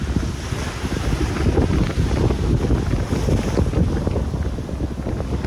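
Wind buffeting the microphone in uneven gusts, with small waves breaking on the shore behind it.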